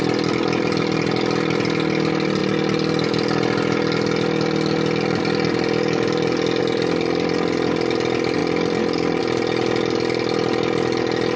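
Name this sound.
outboard motor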